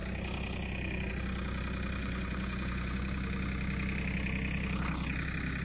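Fishing boat's engine running steadily.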